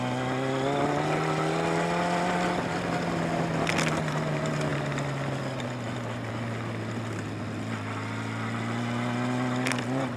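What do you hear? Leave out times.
Motorcycle engine running through tight low-speed turns.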